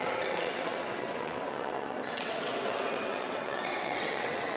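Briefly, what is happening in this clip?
Badminton rackets hitting a shuttlecock in rallies: a string of sharp pops at irregular intervals. Players' voices and chatter echo around the large sports hall.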